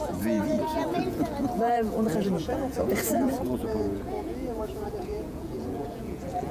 Soapbox race in Mont-St-Guibert, the very beginning of the race.
Mont-Saint-Guibert, Belgium, 13 September 2015